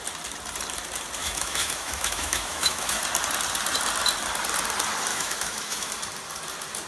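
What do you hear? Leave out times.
Märklin Maxi gauge 1 model train running on its track.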